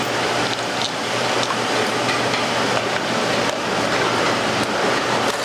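Steady, loud machine noise: an even rush with a constant low hum under it.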